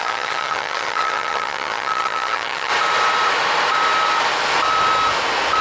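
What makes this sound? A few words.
backup alarm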